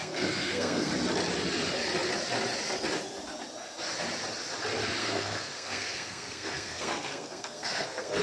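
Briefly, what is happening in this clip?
Mini 4WD cars running on a plastic race track: a loud, steady whirring hiss of small electric motors and rollers on the track walls, with a few brief dips.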